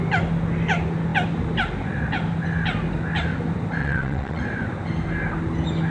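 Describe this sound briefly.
A bird calling over and over.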